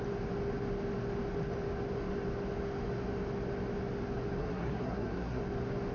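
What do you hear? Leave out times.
Steady background hum with one constant mid-pitched tone and a few fainter lower ones, unchanging throughout.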